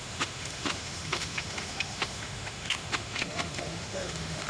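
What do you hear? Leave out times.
Eating by hand from a stainless steel plate: irregular sharp clicks and taps as fingers mix rice and curry against the steel, with chewing. A high insect hum comes and goes behind.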